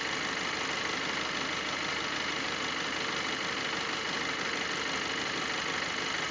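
Car engine idling with the accessory drive belt running over the tensioner pulley, whose bearing makes a steady noise: the sign of a worn, failing tensioner bearing.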